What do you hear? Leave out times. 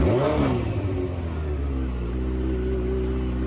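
Suzuki GSX-R 1000 inline-four engine idling steadily.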